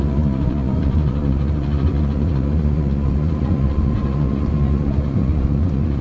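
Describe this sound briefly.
Cabin noise of an Airbus A320 rolling on the ground: a steady low rumble of the jet engines and the moving airframe, with a faint whine.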